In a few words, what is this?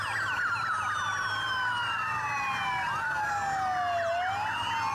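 police siren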